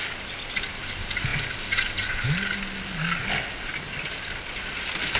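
Chairlift ride: steady wind-like rushing with scattered light clicks and rattles from the chair, and a short low drawn-out tone about two and a half seconds in.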